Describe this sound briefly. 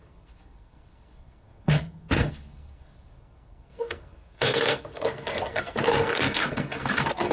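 Restored 1920s miniature table football game being handled and played.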